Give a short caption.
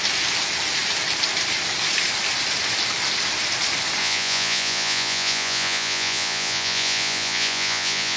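Heavy rain falling, a dense steady hiss.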